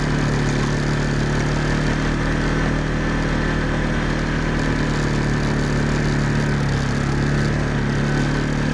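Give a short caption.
Off-road vehicle's engine running steadily while it drives along a rough trail.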